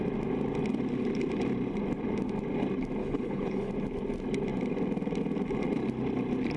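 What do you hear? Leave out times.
Honda dirt bike engine running hard on a desert trail, heard from a camera mounted on the moving bike; the revs rise and fall again and again with throttle and gear changes.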